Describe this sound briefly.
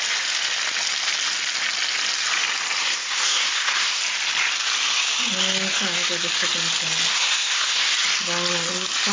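Thinly sliced chicken breast searing in hot oil in a pan, a steady loud sizzle.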